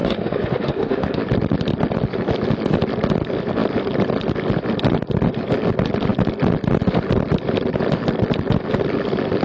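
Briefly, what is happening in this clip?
A road bike and its mounted action camera rattling over cobblestones: a continuous dense clatter of rapid jolts from the tyres, frame and camera mount juddering on the stones.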